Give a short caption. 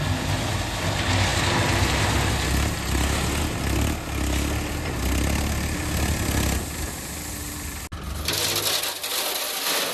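Tractor diesel engines running while a front-end loader tips crushed stone into a steel tractor trolley.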